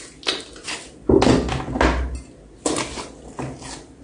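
Hands squeezing and kneading a big mass of slime mixed with small beads, making a string of wet squishes. The two loudest, heavier plops come about one and two seconds in. The sound cuts off suddenly near the end.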